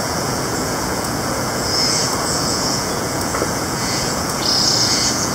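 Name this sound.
cicada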